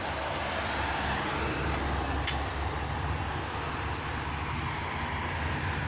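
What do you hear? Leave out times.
Steady low rumble of outdoor street noise.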